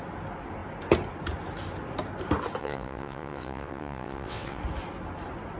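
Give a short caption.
Handling noise: a few sharp knocks and clicks as a Dahua VTO2202F-P door station is picked up and turned over on a wooden desk.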